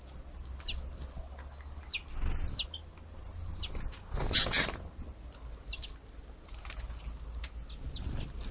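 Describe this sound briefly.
Outdoor field ambience: small birds calling with many short, high chirps throughout, over a low wind rumble on the microphone.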